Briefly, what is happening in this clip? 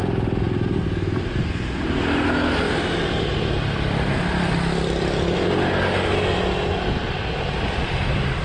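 Motorcycle engine running while riding along a road, heard from on board, with steady road and wind rush. The engine pitch rises and falls several times as the throttle opens and closes.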